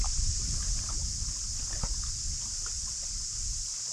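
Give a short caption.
Wind buffeting the microphone.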